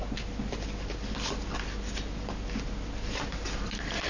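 Tarot cards being dealt one at a time onto a cloth-covered table, heard as faint, scattered card slaps and slides.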